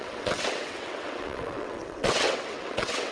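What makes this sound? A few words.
rifle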